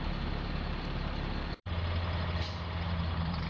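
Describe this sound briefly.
Caterpillar C7 inline-six turbo diesel of a 2007 Sterling L-Line dump truck running steadily.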